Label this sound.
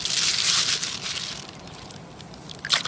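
water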